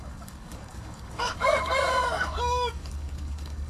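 A rooster crowing once, a call about a second and a half long starting about one and a half seconds in, over a steady low hum.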